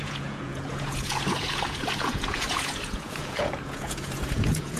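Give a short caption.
Water lapping and trickling against a fishing kayak's hull, with scattered sharp knocks and clicks from the boat and gear, over a low steady hum.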